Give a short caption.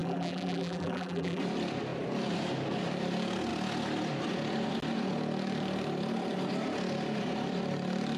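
Motorcycle engine running hard as the bike circles the vertical wooden wall of a Wall of Death drum.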